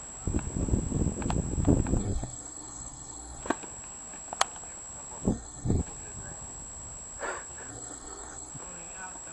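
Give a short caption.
Tennis rally.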